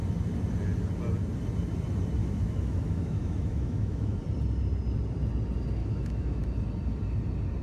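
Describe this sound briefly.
Jet airliner cabin noise through landing: a steady low rumble of engines and airflow.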